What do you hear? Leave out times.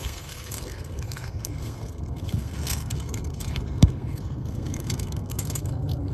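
Crunching and rustling in dry fallen leaves, with scattered sharp clicks and a low rumble.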